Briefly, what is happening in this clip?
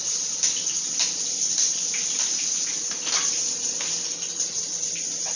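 Oil sizzling steadily in a frying pan.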